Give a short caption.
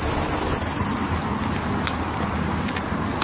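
Insects trilling.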